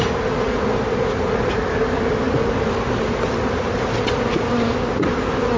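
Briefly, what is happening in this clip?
Honeybees buzzing in a steady hum around an open hive as a nuc is installed, with a few sharp knocks of the wooden frames and hive boxes being handled.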